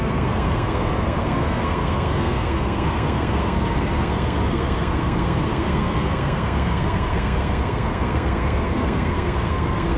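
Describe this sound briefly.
Kart engine running flat out, heard onboard, with a faint steady whine over the engine noise.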